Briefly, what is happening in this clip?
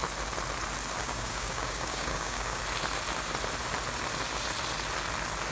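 Sulphuric acid reacting with a McChicken sandwich, a steady crackling fizz like rain on a surface as the bun and breading char.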